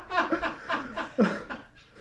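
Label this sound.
laughter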